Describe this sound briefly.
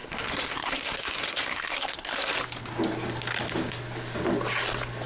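Thick plastic food bags crinkling and rustling as they are handled and emptied into plastic tubs, with scissors snipping through the plastic.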